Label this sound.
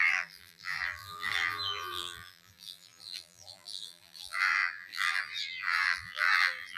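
crow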